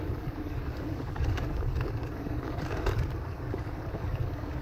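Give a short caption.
Off-road motorcycle engine running steadily, with wind buffeting the microphone.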